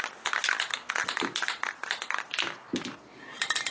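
Aerosol spray paint can being shaken, its mixing ball rattling and clinking in quick, uneven strokes, with a short pause near the end. The can is nearly empty.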